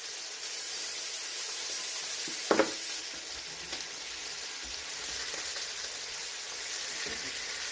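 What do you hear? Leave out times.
Pork chops sizzling in frying pans, a steady hiss as they brown. A few sharp knocks of a utensil or shaker against the pans.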